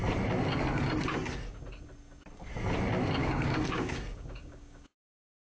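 A rattling mechanical sound played twice, each time for about two and a half seconds, swelling quickly and then fading before it cuts off.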